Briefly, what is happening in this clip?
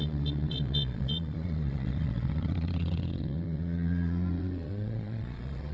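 A procession of motorcycles riding past one after another, their engines rising and falling in pitch as each one passes.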